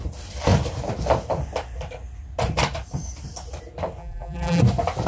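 Plastic plug and wire of a string of twinkle lights handled and plugged in: scattered small clicks and knocks with soft rustling, and a louder clatter of knocks about five seconds in.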